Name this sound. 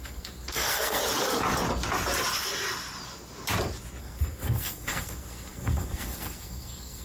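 sliding door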